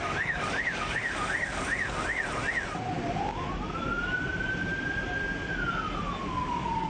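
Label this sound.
siren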